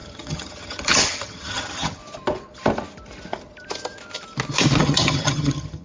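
Plastic clamshell strawberry container clicking and crackling as it is opened and handled. Near the end it is tipped and the strawberries tumble out in a short jumbled rush.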